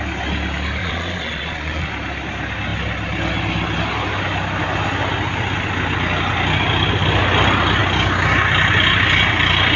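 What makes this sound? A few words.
crane engine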